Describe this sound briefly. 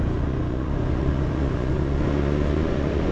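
Steady drone of the engine and road noise from a vehicle driving along a paved road.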